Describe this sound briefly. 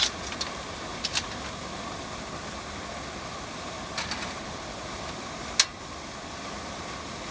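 Sharp metallic clicks and clatter from a portable butane camp stove.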